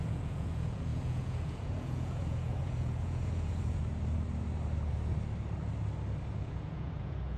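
Steady low engine hum over a wash of road traffic noise. The hum eases about five and a half seconds in.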